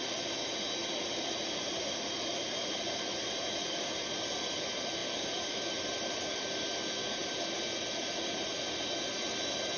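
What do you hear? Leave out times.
An electric blower running steadily, pushing air through a hose into a large inflatable as it fills. It makes an even rushing whine with a few faint high tones held steady.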